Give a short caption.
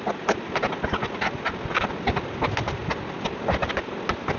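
A hammer tapping quickly and irregularly on the edge of a solid mahogany door, knocking a mortise lock body and its front strip flush into the mortise.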